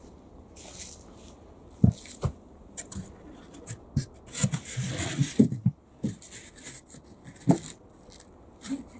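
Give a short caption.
Foam floor-insulation boards being fitted between wooden floor joists by gloved hands: irregular scraping and rubbing with scattered knocks and taps.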